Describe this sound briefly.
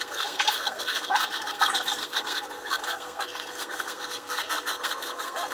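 A hairbrush pulled through wet, conditioned hair in many quick, irregular strokes.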